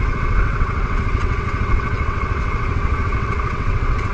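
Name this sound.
ATV engine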